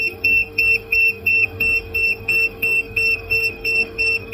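Wiha 43797 non-contact voltage tester beeping about four times a second, short high beeps, as it detects AC voltage on the live socket. A faint steady hum runs underneath.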